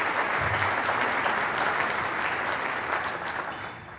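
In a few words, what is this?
applause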